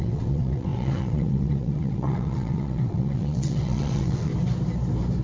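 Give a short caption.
Steady low hum of room background noise, with a few faint, brief rustles of hands and hair as long hair is pulled up and tied into a bun with a scrunchie.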